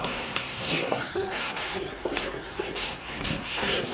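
Broad-tipped ink marker rubbing and scratching across paper in a run of short, quick strokes as handstyle letters are drawn.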